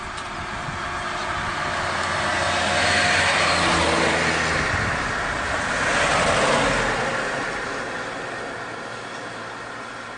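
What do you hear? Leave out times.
Two road vehicles drive past close by, one after the other.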